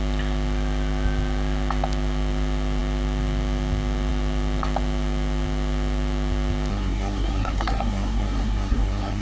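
Steady electrical mains hum with a few faint, short clicks now and then.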